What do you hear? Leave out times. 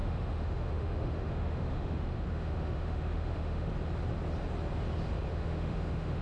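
Motorcycle engine running steadily while riding, with wind rumble on the microphone.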